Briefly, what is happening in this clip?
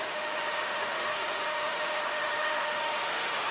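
Steady whir of running machine-shop machinery with several steady tones, and a few light metal clinks as tooling is handled at a lathe's tool post.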